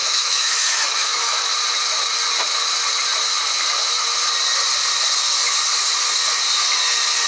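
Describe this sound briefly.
Sawmill band saw running and cutting through a log, a steady high-pitched whine and hiss of the blade in the wood.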